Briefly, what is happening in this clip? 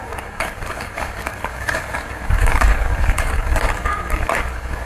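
Utility knife slicing through black plastic parcel wrapping, with the plastic crackling, crinkling and tearing as it is pulled open in short irregular bursts.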